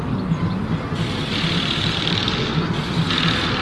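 Outdoor urban ambience: a steady low rumble of traffic. About a second in a hiss comes in over it and drops away just before the end, like a vehicle passing.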